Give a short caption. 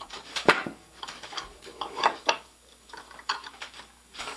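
Metal parts of a small bench vise clinking and clattering as they are handled and fitted together by hand.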